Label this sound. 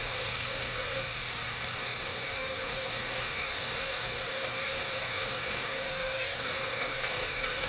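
engine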